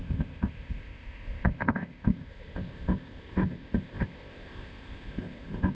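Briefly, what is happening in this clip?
Steady low rumble of wind and a moving ship buffeting a balcony-mounted action camera at sea.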